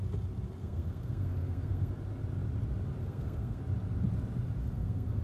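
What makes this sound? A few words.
car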